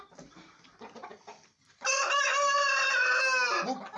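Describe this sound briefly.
Scattered knocks and rustling from the handling of the wooden cage.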